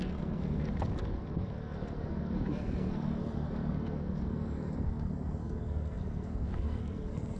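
Steady low rumble of a boat engine running, mixed with seawater sloshing around a microphone held at the water's surface.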